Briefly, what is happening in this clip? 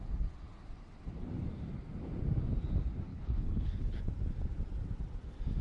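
Strong, gusty wind buffeting the microphone in uneven surges, from the squalls of an approaching hurricane rain band, over the rush of heavy surf breaking along a seawall.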